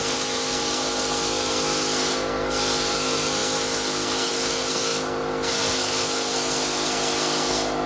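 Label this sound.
spray gun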